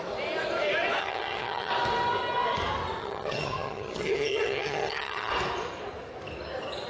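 A basketball dribbled on a wooden gym floor during play, heard as sharp bounces among players' and bench shouts that echo in a large gym hall.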